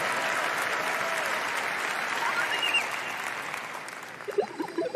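Large audience applauding, dying away about four seconds in, with a few short pitched chirps near the end.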